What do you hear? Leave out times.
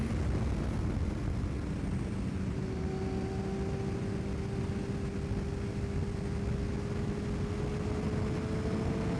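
Yamaha FZR600R's inline-four engine running under load while riding.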